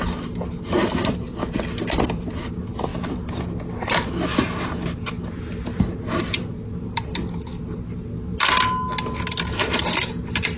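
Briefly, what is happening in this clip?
Handling noise of a Fujica AX-3 35mm SLR camera body: scattered small clicks and knocks of its body, controls and strap.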